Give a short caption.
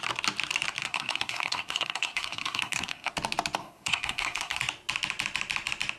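Mountain Everest Max mechanical keyboard with Cherry MX Red linear switches being typed on in fast runs.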